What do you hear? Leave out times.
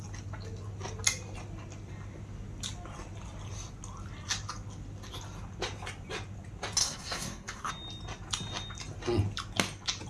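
Close-up mouth sounds of someone biting and chewing crisp food, a pounded long-bean salad with raw greens: many short, sharp crunches and smacks in an uneven rhythm, over a steady low hum.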